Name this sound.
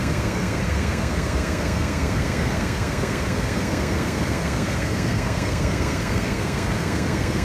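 static noise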